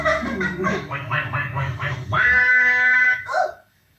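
Rag-doll puppet characters chattering in nonsense gibberish: a run of quick, short syllables, then one long held sound about two and a half seconds in and a short call just before the end.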